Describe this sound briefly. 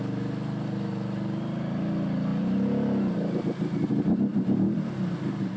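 Can-Am ATV engine revving up and down under heavy load as it churns through deep mud and water.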